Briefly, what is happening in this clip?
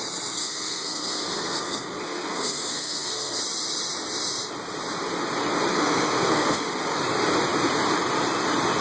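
Aloe leaf washing machine running: a steady rush of water from its spray nozzles and recirculating tank, over the hum of its motor and pump.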